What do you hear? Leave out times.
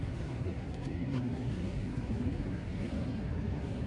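A steady engine hum under a constant rushing noise.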